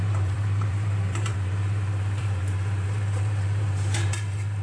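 Spatula stirring and scraping a frying masala paste in a stainless steel pot, with a few scattered clicks and a short ringing clink against the pot about four and a half seconds in. A steady low hum runs underneath.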